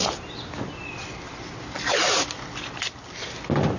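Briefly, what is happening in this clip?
Blue painter's masking tape being pulled off the roll and torn, with hands rubbing it down onto the masking paper: a handful of short rasping pulls and rubs.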